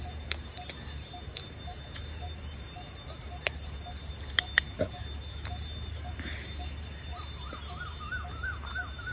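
A plastic drink-bottle cap is twisted open, giving a few sharp plastic clicks around the middle. Outdoor bird calls run throughout, with one short note repeating about twice a second and a warbling call near the end.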